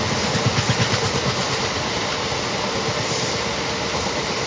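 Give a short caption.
GBRf Class 66 diesel freight locomotive and its train of loaded ballast box wagons passing.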